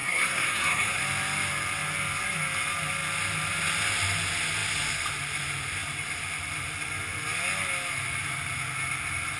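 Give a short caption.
Polaris snowmobile engine running under way on a snow trail, its pitch climbing several times as the throttle is opened and easing back between.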